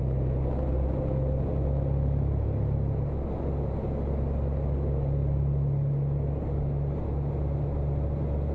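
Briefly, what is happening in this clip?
Motor vehicle driving at a steady pace.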